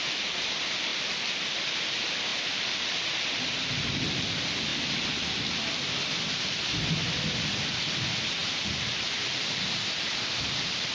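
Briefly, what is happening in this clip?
Heavy tropical rain pouring onto a street and stone paving, a dense steady hiss of splashing drops.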